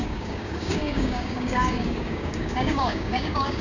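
Steady low running rumble of a moving tram, heard from inside the passenger cabin, with soft voices over it.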